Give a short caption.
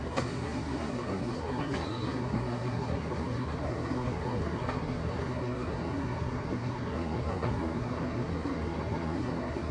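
Cummins ISC diesel engine and ZF Ecomat automatic transmission of a 1999 NovaBus RTS city bus, heard from on board and running steadily, with a constant hum over the engine drone.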